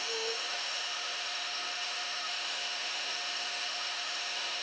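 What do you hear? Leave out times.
Milling machine spindle running with a steady whine while a small drill cuts a cross hole into a brass crosshead.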